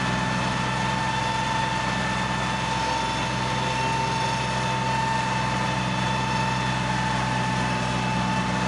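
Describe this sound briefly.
Four-wheel farm tractor engines running steadily while towing a broken-down tractor through a muddy paddy, with a steady high whine over the engine note.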